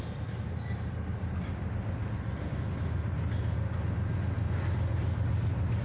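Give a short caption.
Freight train and Norfolk Southern diesel locomotives moving through a rail yard.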